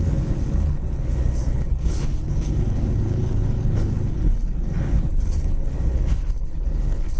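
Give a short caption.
Interior cabin sound of a Zhong Tong LCK6107H coach on the move: a steady engine and road rumble whose note rises and falls as the bus speeds up and slows. A few short clicks and rattles come from the cabin.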